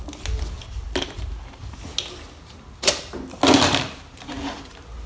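Thin plastic drink bottle being handled and pulled apart: a string of plastic crinkles and clicks, with one louder crackle about three and a half seconds in.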